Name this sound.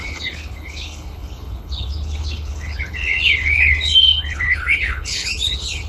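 birds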